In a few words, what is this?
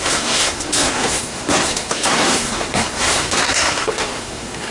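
plaster application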